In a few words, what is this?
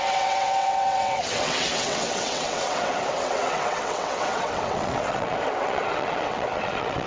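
steam train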